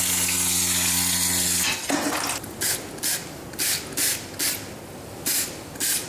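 High-pressure washer jet spraying water onto a drilled brake disc, with a steady pump hum, cutting off about two seconds in. It is followed by about nine quick hissing squirts from a trigger spray bottle of iron remover.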